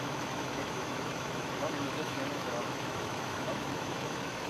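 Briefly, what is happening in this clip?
Steady street noise of idling vehicle engines.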